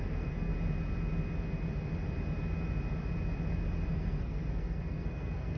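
Steady low machinery drone on a ferry's car deck, with a faint high steady whine over it.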